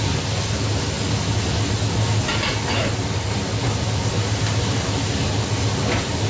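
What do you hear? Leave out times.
Asparagus and shrimp stir-frying in a stainless-steel wok: a steady sizzle, with a metal ladle clanking and scraping against the wok many times.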